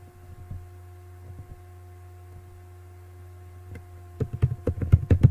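Computer keyboard keys tapped in a quick run of clicks near the end, over a steady low hum.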